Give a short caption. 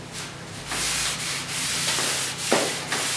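Sandpaper rubbed by hand over a solid-wood tabletop in irregular scratchy strokes, over a steady low hum.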